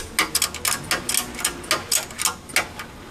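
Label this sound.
power drill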